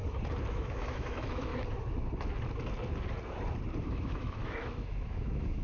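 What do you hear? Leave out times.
Wind buffeting the microphone of a mountain bike rider's camera, over the rolling of knobby tyres on a packed-dirt trail, with frequent short knocks and rattles from the bike over bumps.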